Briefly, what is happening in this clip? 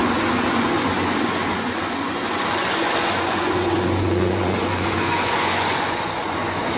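Class 150 Sprinter diesel multiple unit pulling out and accelerating past under power, its diesel engines running with a continuous hum over wheel and rail noise.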